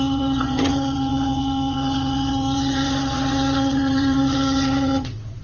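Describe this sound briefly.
Philips Sonicare electric toothbrush running in the mouth during brushing.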